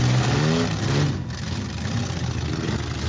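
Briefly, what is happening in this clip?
Demolition derby car engines running and revving hard, the pitch repeatedly climbing and dropping as the cars accelerate and back off, with a couple of sharp knocks.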